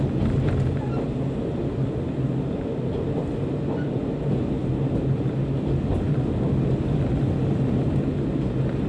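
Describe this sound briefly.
Interior running noise of a KiHa 40 diesel railcar: a steady diesel engine drone with wheel-on-rail rumble and clatter.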